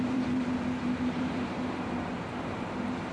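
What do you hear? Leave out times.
Steady low mechanical hum over a rumble, from vehicle traffic near the bridge.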